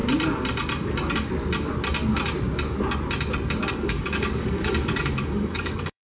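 Disneyland Railroad steam train, Fred Gurley No. 3 with its open excursion coaches, rolling along the track. It makes a steady rumble with a quick, uneven run of clicks and clacks from the wheels and cars.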